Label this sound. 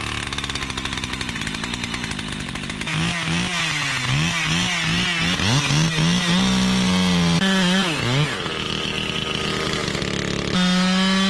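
chainsaw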